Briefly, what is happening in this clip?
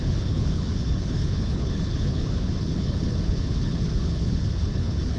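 Steady in-flight noise inside the cargo hold of a C-17 transport jet: a loud, even rush of engines and airflow, heaviest in the low end, with a faint steady high whine over it.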